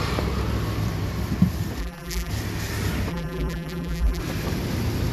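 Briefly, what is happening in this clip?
A steady low engine rumble.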